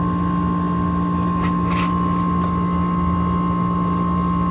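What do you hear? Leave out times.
Steady electric machine hum with fixed tones and a low rumble, with a few light metallic knocks and clinks.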